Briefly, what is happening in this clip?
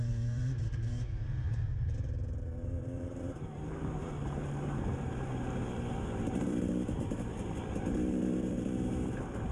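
Off-road motorcycle engine running on a trail ride, its revs rising and falling with the throttle.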